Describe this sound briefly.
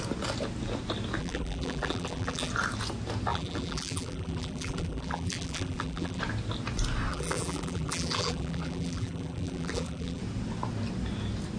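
Mouth sounds of eating raw marinated shrimp: sucking at the shrimp heads and chewing, with many small irregular clicks and crackles from the shells, over a low steady hum.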